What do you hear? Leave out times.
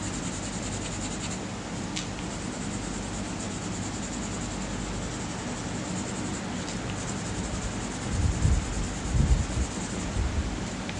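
Coloured pencil scratching back and forth on paper as it shades in a drawing.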